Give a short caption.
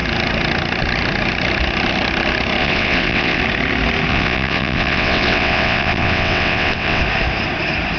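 Racing kart engine running hard, heard from on board the kart.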